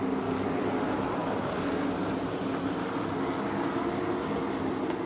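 A vehicle engine running at a steady speed, a continuous drone that holds one pitch.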